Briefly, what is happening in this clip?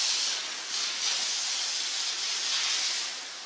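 Steam locomotive venting steam: a high rushing hiss that swells and eases in uneven surges.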